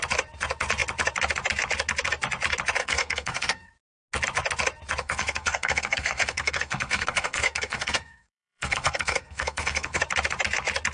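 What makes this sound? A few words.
keyboard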